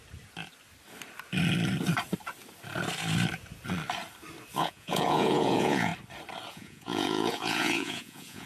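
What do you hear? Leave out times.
Tigers fighting, with repeated loud bouts of roars and snarls.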